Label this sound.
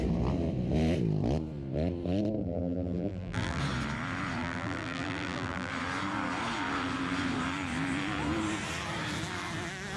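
motorcycle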